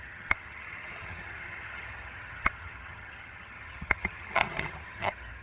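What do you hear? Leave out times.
Road traffic passing through a city intersection, cars swelling and fading as they drive by.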